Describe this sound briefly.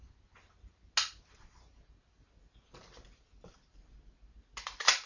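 Sharp clicks and clacks of guns and gear being handled and readied.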